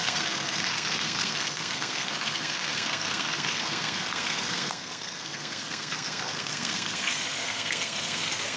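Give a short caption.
Masala-coated hamour fish frying in hot ghee in a steel wok, a steady dense sizzle with fine crackling.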